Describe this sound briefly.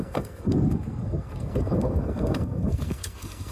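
Checkout barcode scanner beeping as grocery items are scanned.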